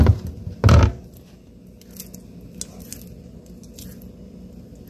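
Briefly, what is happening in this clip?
A hand squeezing and punching a thick cornstarch-and-water slurry (oobleck) in a plastic bowl.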